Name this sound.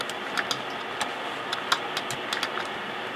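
computer keyboard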